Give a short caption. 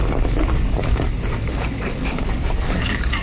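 Gooseneck barnacle shells clicking and scraping against rock as a gloved hand pries them out of a crevice: many small, irregular clicks.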